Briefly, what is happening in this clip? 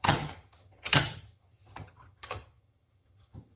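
Laptop keyboard being pushed and pried up out of an HP ProBook 450 G5 top case.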